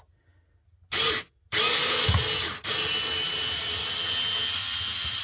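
Small battery-operated drill-driver unscrewing a screw from a refrigerator's plastic centre shelf rail. A short burst of the motor about a second in, then a steady run of about four seconds with a brief stop near the middle and a single knock a little before it.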